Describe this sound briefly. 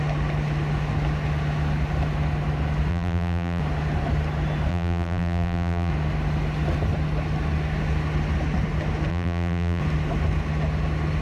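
Steady road and engine noise heard inside a car cruising at highway speed, its tyres running on the concrete bridge deck.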